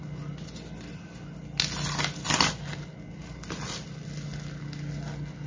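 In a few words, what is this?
plastic wrap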